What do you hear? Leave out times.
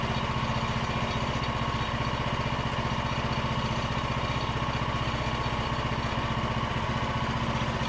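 Frontier OS27 portable bandsaw mill running steadily, its small engine held at speed while the band blade cuts lengthwise through an ash log.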